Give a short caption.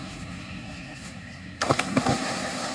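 Water splashing and churning where a cast net has landed in a canal, with fish thrashing under the net.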